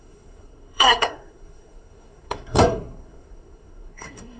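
Over-the-range microwave oven being loaded and started: a measuring cup clinks down inside about a second in, the door thuds shut near three seconds, a keypad beep sounds, and the oven starts up with a steady low hum near the end.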